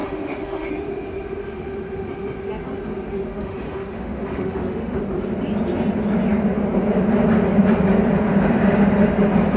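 Interior running noise of a Nagoya Meijo Line 2000 series subway train in the tunnel as it approaches a station: a steady rumble with a held low hum. It grows louder over the second half.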